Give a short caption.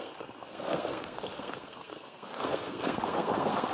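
Crinkly plastic rain poncho rustling hard right against the microphone as the wearer walks downhill.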